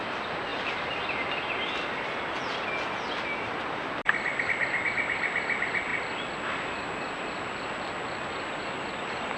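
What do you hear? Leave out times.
Songbirds singing at dawn.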